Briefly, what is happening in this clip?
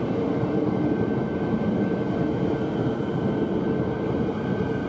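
Siemens Nexas electric multiple unit arriving at a station.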